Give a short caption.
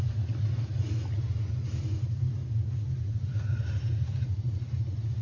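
A steady low rumbling drone.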